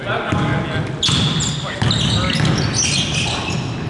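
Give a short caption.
Basketball game on a hardwood gym floor: the ball bouncing as it is dribbled, sneakers squeaking in short high chirps, and players calling out, all echoing in the gym.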